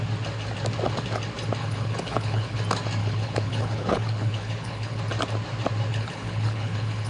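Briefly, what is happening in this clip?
A steady low motor hum, with scattered light clicks and taps from small objects and glass bangles being handled.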